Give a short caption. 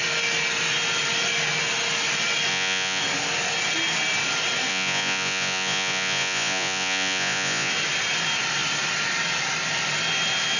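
A blower running: a steady airy hiss with a faint thin whine in it.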